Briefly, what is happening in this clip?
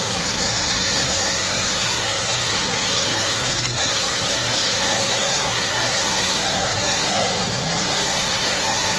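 Demolition derby car engines revving loudly through open exhaust stacks, the pitch rising and falling again and again over dense background noise.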